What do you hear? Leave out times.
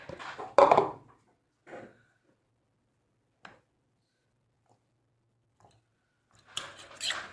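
Slime being squished and pressed with a plastic spoon, giving short scattered wet squishes and clicks.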